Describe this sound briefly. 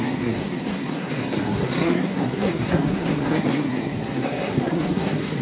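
Ro-Ro freight train of flat wagons carrying lorries rolling past, a continuous rumble of wheels on rail with a few high wheel squeals.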